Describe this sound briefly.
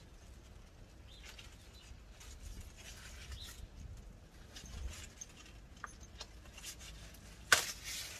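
Corn husks being torn and peeled back by hand: rustling with several sharp crackling tears.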